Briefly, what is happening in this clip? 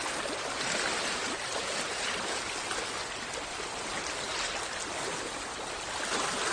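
Forest stream running over rocks: a faint, steady rush of flowing water with gentle swells.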